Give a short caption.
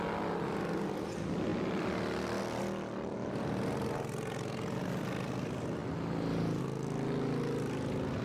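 A steady stream of motorcycles riding past, mostly V-twin cruiser and touring bikes, their engines running loudly without a break. The pitch rises and falls over and over as bikes rev and pass close by.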